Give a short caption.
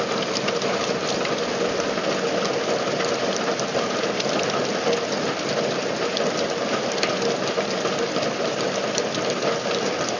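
Steady rain falling on a window and its wooden ledge. It makes an even hiss, with scattered sharp ticks of single drops.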